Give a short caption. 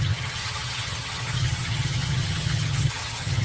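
Flour-dredged bone-in chicken pieces frying in hot oil in a nonstick pan: a steady sizzle, with a few clicks of metal tongs as the pieces are placed and turned.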